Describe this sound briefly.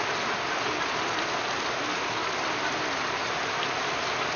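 Steady heavy rain falling on a packed-earth yard and pouring off the edge of a thatched roof.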